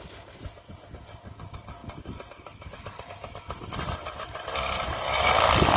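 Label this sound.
paramotor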